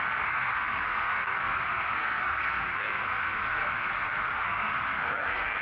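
Steady outdoor background hiss with faint, distant voices now and then.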